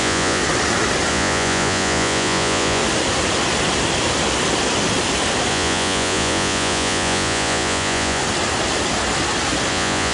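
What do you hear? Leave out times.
Whitewater of a rocky mountain stream rushing over boulders below a waterfall: a loud, steady rush of water close by.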